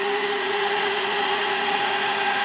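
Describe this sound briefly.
CNC router running a program without cutting: its spindle gives a steady, constant whine while the servo-driven axes move, with a handful of short swells in the sound as the machine changes moves.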